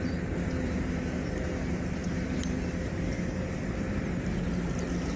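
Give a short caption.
A hooked rohu being played in shallow water.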